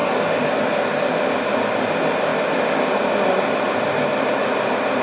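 Radio-controlled 6x6 tipper truck running steadily as it crawls up a sand slope under load: an even mechanical drive noise from its motor and gearbox.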